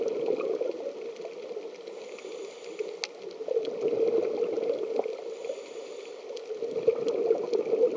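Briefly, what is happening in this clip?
Scuba regulator breathing heard underwater through the camera housing.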